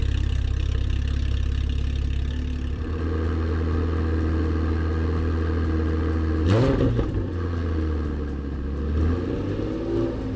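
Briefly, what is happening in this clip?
2016 Porsche GT4's 3.8-litre flat-six idling through a full Akrapovic exhaust, headers included.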